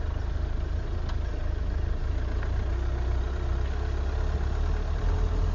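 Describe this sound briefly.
Steady low rumble of a car driving along a rough, patched country road: tyre and engine noise heard from an on-board action camera.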